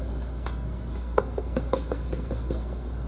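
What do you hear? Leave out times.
A wire whisk clicking and scraping against a glass mixing bowl as cake batter is beaten by hand, in irregular taps that come in quick clusters.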